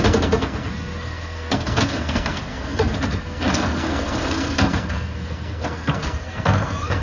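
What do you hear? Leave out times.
Natural-gas Autocar ACX garbage truck with a McNeilus ZR automated side-loader at work: the engine runs steadily while the arm lifts and dumps a cart into the hopper, with a run of sharp clanks and bangs as the cart is shaken out. Later the engine rises as the truck pulls away.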